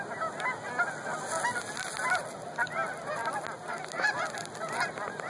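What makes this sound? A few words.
goose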